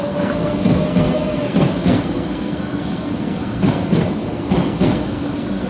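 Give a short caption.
JR West 500 series Shinkansen pulling out of the station. A steady hum while it stands.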